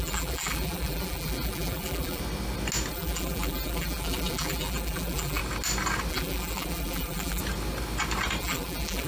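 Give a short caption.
Light, irregular metallic clicks and taps from a chainsaw piston and wrist pin being handled and lined up on the connecting rod, a dozen or so spread unevenly with long gaps between them.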